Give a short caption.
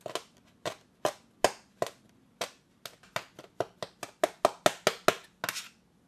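Food-preparation sounds on the worktop.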